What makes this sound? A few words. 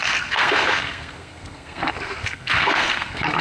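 water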